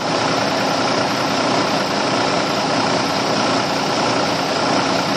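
A steady, unchanging noise with a faint hum under it.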